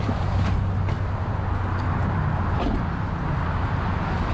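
Car running with a steady low engine and road hum, and one short knock about three seconds in.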